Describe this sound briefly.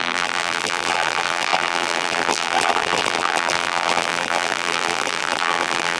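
A steady machine hum.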